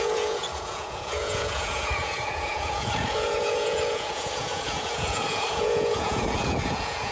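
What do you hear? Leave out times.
Radio-controlled dump truck's electric drive motor and gearbox whining in short on-off bursts as the throttle is worked, with the low rumble of the truck moving over dirt.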